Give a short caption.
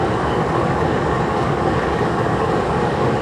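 Norfolk Southern GE diesel-electric locomotive idling at a standstill, its engine running steadily.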